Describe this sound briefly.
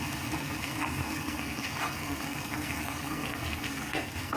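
Chicken pieces frying in oil in a kadai, a steady low sizzle, with turmeric, coriander and cumin powder just added.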